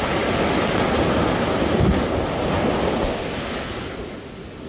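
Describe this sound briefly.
Sea waves breaking and washing up a sandy shore.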